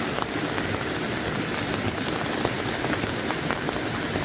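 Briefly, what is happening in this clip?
Rain falling on an umbrella overhead, with many fine drop taps over a steady hiss.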